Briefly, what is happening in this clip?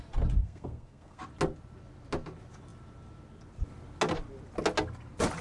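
Plastic deck cooler handled, with its lid knocking and clicking as it is opened.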